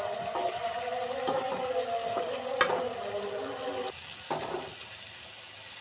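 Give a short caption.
Diced potatoes and green beans sizzling in a frying pan, with a spatula clicking and scraping against the pan as they are stirred in bursts.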